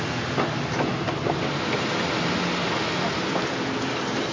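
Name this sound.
pouring liquid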